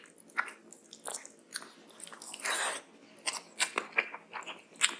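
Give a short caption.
Close-miked mouth sounds of a person eating rice and curry by hand: irregular chewing, crunching and wet smacking clicks, with a few longer wet, squishy sounds among them.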